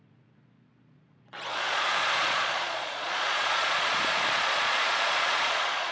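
Electric hand drill starting up about one and a half seconds in and running hard while its thin bit drills into the steel hub nut at the end of a rear axle. Its pitch dips briefly twice.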